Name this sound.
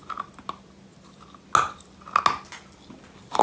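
chewing chalk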